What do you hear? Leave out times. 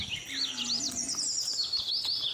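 Cattle mooing: a few long, drawn-out moos, with birds chirping in the background. A short rushing noise opens the sound.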